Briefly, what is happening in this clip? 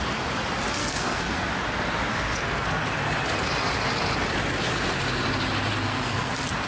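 Street traffic noise.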